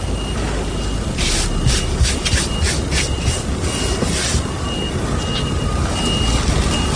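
Hands rubbing a sheet of thin paper down onto an inked gelli plate: a faint run of about six short brushing strokes in the middle.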